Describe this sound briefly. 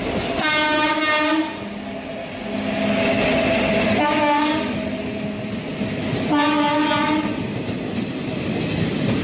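Indian Railways passenger trains running through a station, with a steady rumble and wheel clatter from passing coaches.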